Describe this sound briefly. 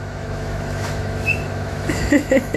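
A steady low background hum.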